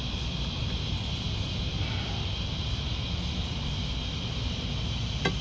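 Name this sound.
hydraulic press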